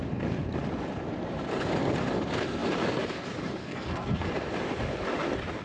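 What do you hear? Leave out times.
Wind rushing over the camera microphone during a ski descent, with skis hissing and scraping over packed snow.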